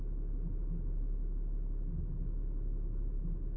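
Tow truck engine running, a steady low drone.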